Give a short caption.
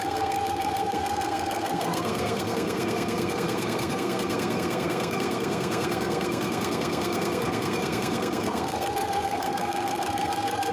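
Husqvarna Viking Epic 95Q sewing machine running steadily as it sews out a buttonhole. Its motor whine steps up and down in pitch several times.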